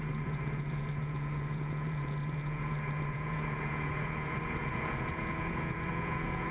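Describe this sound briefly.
Engine of an open-cockpit vintage sports racing car running hard at speed, heard from on board.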